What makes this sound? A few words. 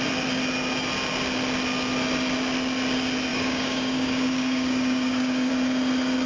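machine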